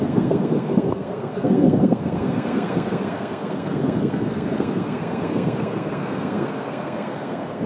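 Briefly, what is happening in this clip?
City bus engine and road rumble heard from the front of the bus, a steady low noise.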